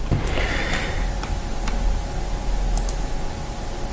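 A few separate, sharp computer mouse clicks, spaced out, over a faint steady hum.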